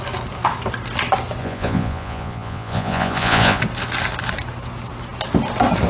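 Someone rummaging through small workshop items to find a Sharpie marker: scattered light clicks and clinks, with a denser rustling stretch in the middle, over a faint steady low hum.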